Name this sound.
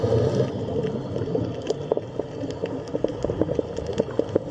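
underwater water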